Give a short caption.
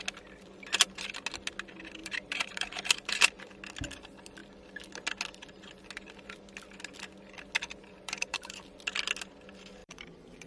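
Irregular light clicks, taps and knocks as the panels and door of a toy play kitchen are handled and fitted together during assembly.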